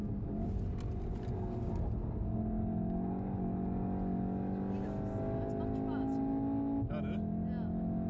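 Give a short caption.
Volkswagen Golf VII R's turbocharged four-cylinder engine heard from inside the cabin at track speed. Its pitch repeatedly climbs under acceleration and drops back at gear changes and lifts for corners, over steady tyre and road noise.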